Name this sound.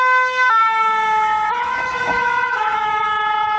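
siren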